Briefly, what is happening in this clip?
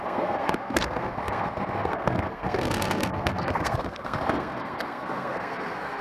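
Handling noise on the camera's microphone: a loud, dense crackling rustle with many sharp clicks and knocks as the covered camera is carried by hand.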